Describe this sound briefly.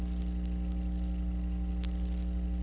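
Steady electrical mains hum with faint hiss and scattered clicks and crackles: the noise of a transfer of a film that has no sound of its own.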